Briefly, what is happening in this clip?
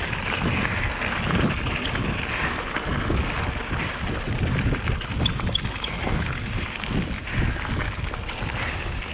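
Wind buffeting a bike-mounted camera's microphone while a mountain bike rolls fast over a gravel dirt road, with a steady rumble from the tyres.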